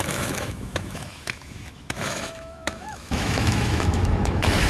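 Roller skates on concrete: a few light scrapes and clicks, then from about three seconds in the steady rumble of skate wheels rolling over rough pavement, with one sharp clack near the end.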